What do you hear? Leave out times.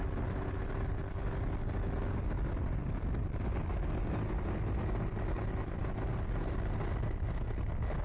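Riding a scooter: a loud, steady rush of wind on the microphone with engine and road noise beneath it, and faint engine tones drifting in and out.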